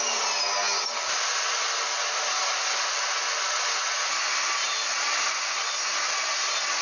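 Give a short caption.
Portable table saw running and ripping a softwood board into narrow strips, a steady loud whine with the pitch dipping slightly under the cut.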